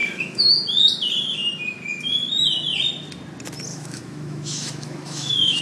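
Oriental magpie-robin singing a run of clear whistled phrases with rising and falling slurs. It pauses for about two seconds midway, then starts singing again near the end.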